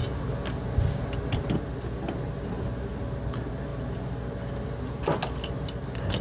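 Light clicks and taps of a screwdriver and small metal parts as screws are worked out of a computer case fan and its wire grille. One sharper click comes about five seconds in, followed by a quick run of lighter clicks.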